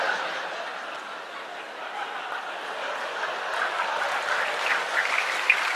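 Theatre audience laughing and applauding after a punchline: a wave of laughter that is loudest at the start and fades over about a second, then steady laughter and clapping, with sharper single claps standing out in the last few seconds.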